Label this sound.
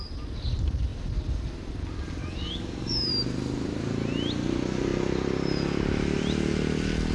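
diesel locomotive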